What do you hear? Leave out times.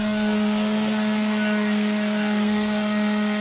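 Handheld corded electric sander running steadily against a longhorn steer's horn, a constant motor whine.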